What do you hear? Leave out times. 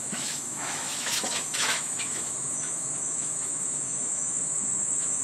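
Insects calling in a steady, high-pitched chorus.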